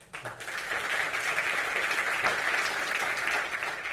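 Audience applauding at the close of a talk: a crackle of many hands clapping that builds within the first second and then holds steady.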